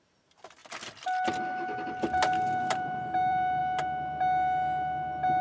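Keys rattle in the ignition of a 2003 Ford F-150, and the engine starts and idles with a low rumble. Over it the dashboard warning chime dings steadily, about once a second.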